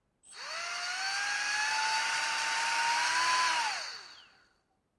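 Small electric fan in a 150 g antweight combat robot spinning up with a quickly rising whine over a rush of air, holding for about three seconds while the pitch creeps higher, then winding down near the end. The fan is pulling air up through the robot to press it down.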